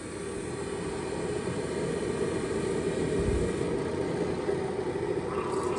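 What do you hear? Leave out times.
Keurig single-serve coffee maker brewing.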